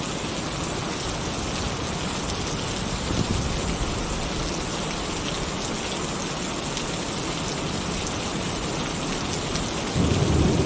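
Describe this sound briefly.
Heavy rain pouring steadily on a tin roof, with low thunder rumbles.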